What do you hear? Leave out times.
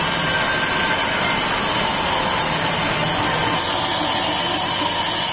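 Sawmill saw machinery running steadily: a constant high whine over a loud hiss, with no rise or fall in load.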